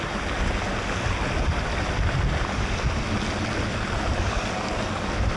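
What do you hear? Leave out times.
Wind buffeting the microphone: a gusty low rumble over a steady outdoor hiss.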